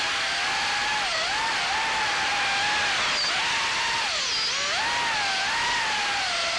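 Ummagawd Acrobrat FPV quadcopter's motors and propellers whining in flight, the pitch constantly rising and falling with throttle.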